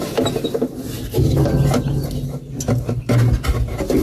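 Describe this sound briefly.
Handling noise as a new rubber fan belt is worked over the engine's cooling fan blades one blade at a time: irregular knocks and scrapes against the fan and its guard, with rubbing between them.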